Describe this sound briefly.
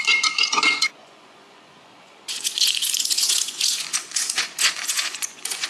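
A string of short kitchen sounds.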